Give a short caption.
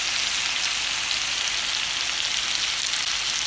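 Marinated chicken legs sizzling steadily in hot oil and butter in a cast-iron frying pan, with fine, dense crackling, as the first side sears undisturbed over a low-to-medium gas flame.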